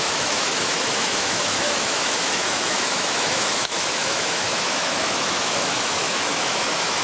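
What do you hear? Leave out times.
Mountain waterfall cascading over rocks in a narrow gorge: a loud, steady rush of falling water.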